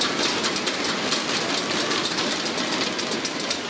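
Arena crowd noise at a badminton match: a steady loud din of cheering with dense clapping and clacks throughout, during a rally.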